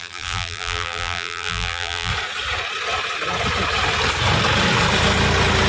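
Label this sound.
tractor engine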